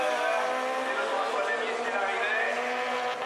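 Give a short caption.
Rallycross car engine revving hard and changing gear, its pitch rising and falling over and over, with some tyre squeal.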